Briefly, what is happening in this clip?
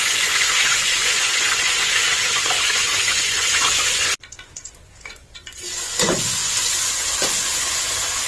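Hot oil sizzling loudly as a whole chicken fries in a pan.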